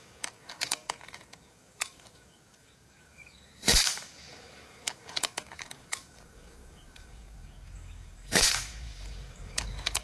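Kral Puncher Breaker .22 PCP air rifle firing two shots about five seconds apart, each a sharp crack with a short ringing tail. Between the shots come a few light clicks as the rifle is cocked and the next pellet is loaded.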